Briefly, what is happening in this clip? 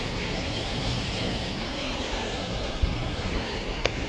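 Sea swell washing and breaking around rock ledges at the foot of a sea cliff.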